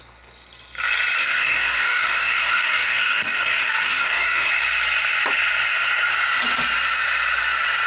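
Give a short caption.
P64 coffee grinder with 64 mm SSP high-uniformity burrs grinding espresso beans. The motor runs at a steady pitch with scattered sharp clicks and crackles.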